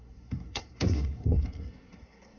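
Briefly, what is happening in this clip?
An exterior door being handled.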